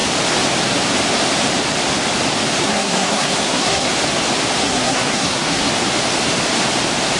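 Waterfall plunging into a rock pool, a steady, even rush of falling water, the river running high with about twice its usual flow.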